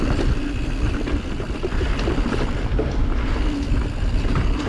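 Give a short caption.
Yeti SB140 full-suspension mountain bike ridden fast down a dirt singletrack: a continuous rumble of tyres on the trail with a steady low hum that comes and goes, and frequent sharp clicks and knocks from roots, rocks and the bike's drivetrain.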